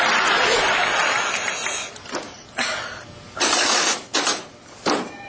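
A noisy crowd-like wash fading out over the first two seconds, then a snack vending machine being worked: a string of sharp clicks and clunks, uneven and about half a second to a second apart.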